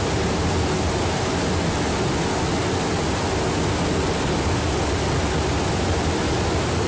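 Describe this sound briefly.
Steady, loud roar of engines and rushing air inside a military transport aircraft's cabin with the jump door open, with no change throughout.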